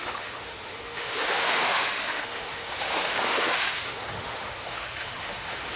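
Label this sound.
waves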